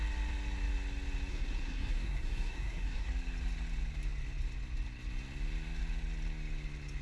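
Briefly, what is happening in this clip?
Phantom X1 ultralight's two-stroke engine and propeller running at taxi power on a grass strip.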